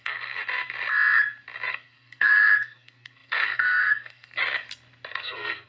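Broadcast sound from the small speaker of an Eton hand-crank emergency radio, coming in short, choppy bursts over a steady low hum.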